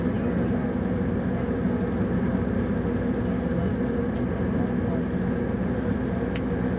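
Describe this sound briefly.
Airliner cabin noise in cruise flight: the steady drone of the jet engines and rushing airflow, heard from a window seat inside the cabin.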